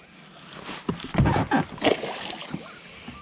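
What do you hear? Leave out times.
Rowing an inflatable raft: oars splashing in the water, with irregular knocks and low thuds of the oars and gear against the boat.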